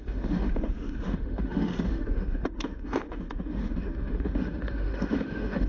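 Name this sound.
bicycle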